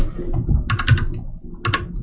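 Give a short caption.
Computer mouse and keyboard clicking at irregular intervals as pattern pieces are edited, over a steady low hum.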